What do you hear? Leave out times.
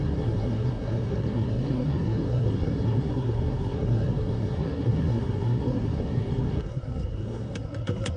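Car engine idling, a steady low rumble heard from inside the cabin.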